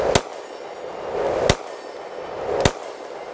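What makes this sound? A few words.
pistol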